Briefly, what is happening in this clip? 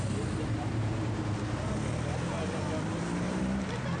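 Cars passing on a street, led by a Ferrari SF90 Spider's twin-turbo V8 accelerating past.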